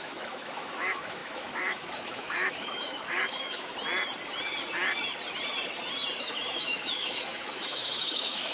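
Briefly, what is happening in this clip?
Wild birds calling and chirping over a steady outdoor hiss, with runs of quick repeated notes.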